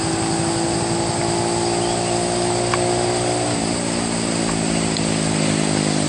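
A motor vehicle's engine runs steadily, its pitch dropping suddenly about three and a half seconds in. Under it runs a steady high buzz of insects.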